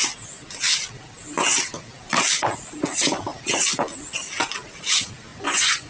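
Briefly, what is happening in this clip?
A hand mixing dry rice flour, maida, semolina and powdered sugar in a steel bowl.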